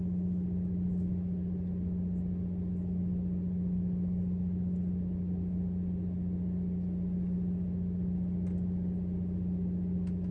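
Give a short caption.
Fishing boat's engine running steadily: a constant low drone with a strong hum and a few fainter tones above it, unchanged throughout.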